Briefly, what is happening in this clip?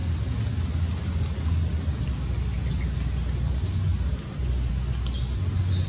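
Outdoor ambience: a steady low rumble.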